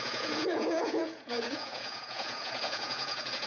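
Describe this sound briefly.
Electric hand mixer running steadily with a high motor whine as it beats eggs.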